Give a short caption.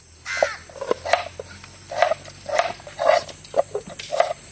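Crows cawing.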